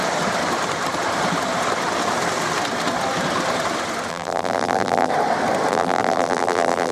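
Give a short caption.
Miniature railway train running on raised track, heard from on board: a steady rolling clatter of small steel wheels on rail.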